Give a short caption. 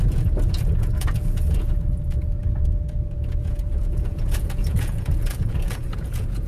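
Car driving slowly over a rough, debris-strewn dirt road, heard from inside the cabin: a steady low rumble of tyres and suspension with frequent small clicks and cracks as the tyres roll over the road, and a faint steady whine underneath.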